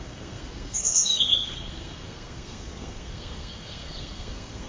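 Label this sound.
flycatcher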